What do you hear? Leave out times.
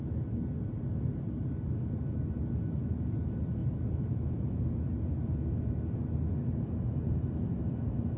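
Cabin noise of a Boeing 737-800 climbing out just after take-off: its CFM56-7B turbofan engines at climb thrust and the rush of air, heard from a window seat over the wing as a steady deep rumble with a few faint high whines above it.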